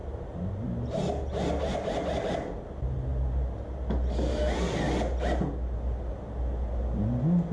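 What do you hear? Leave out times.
Cordless drill/driver driving screws.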